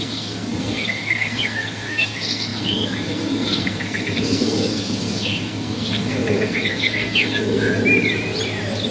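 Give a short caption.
Several songbirds singing, with short high chirps and trills scattered throughout, over a faint, steady low background noise.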